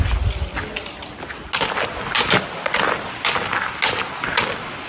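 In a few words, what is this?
trekking pole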